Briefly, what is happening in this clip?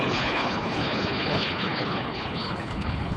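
Jet engines of a Boeing C-17 Globemaster III, four Pratt & Whitney F117 turbofans, running as the aircraft passes low with its gear down.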